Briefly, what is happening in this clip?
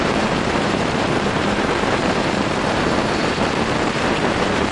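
Steady wind rush over a microphone on a motorcycle riding at speed, with the motorcycle engine running underneath, mostly buried in the wind.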